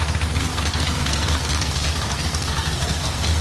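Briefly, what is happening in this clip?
Mini modified pulling tractor's engine idling.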